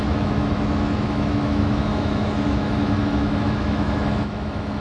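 Steady low mechanical hum of a large car ferry's machinery while berthed, with an even droning tone over a rumble and hiss. The hiss eases slightly about four and a half seconds in.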